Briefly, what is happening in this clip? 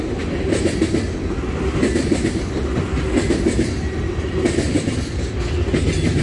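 Tank cars of a long freight train rolling past close by, their steel wheels clicking and clacking over the track in a steady, continuous run.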